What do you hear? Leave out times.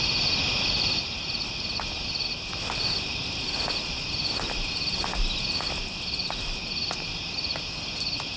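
Crickets chirping steadily.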